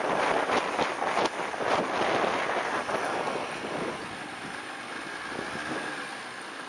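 Wind buffeting the microphone of a moving motorcycle, easing off as the bike slows. From about halfway through, the hum of small engines with wavering pitch comes through as the riders roll to a stop.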